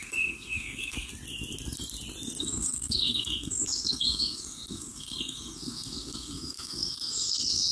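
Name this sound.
birds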